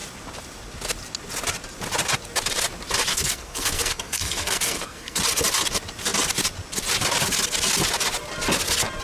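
Brush dabbing and stroking flat black water-based paint onto the inside of a plastic motorcycle fairing: irregular short scratchy strokes, several a second.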